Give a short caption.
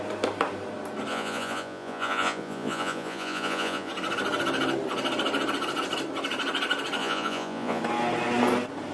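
Small metal starter-motor parts and hand tools clicking and scraping on a wooden workbench as the disassembled starter is handled.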